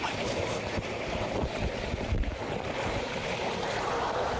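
Water rushing and a rumbling rush of noise as a rider slides down an enclosed water slide tube, with a few low bumps, growing a little louder in the second half.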